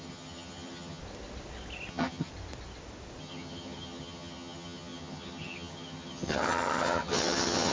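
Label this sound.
hiss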